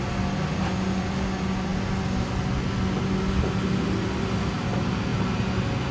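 Steady low machine hum with a few constant low tones under an even noise, running unchanged.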